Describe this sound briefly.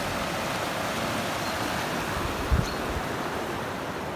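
River water running over rocks.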